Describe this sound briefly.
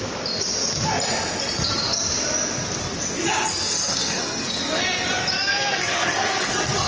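Live basketball game in a gym: a basketball bouncing on the hardwood court as players dribble and run, with many short high-pitched sneaker squeaks. Spectators and players call out and talk throughout, the sound echoing in the large hall.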